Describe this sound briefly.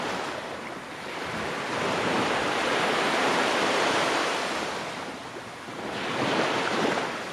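Small waves washing up a sandy beach and drawing back.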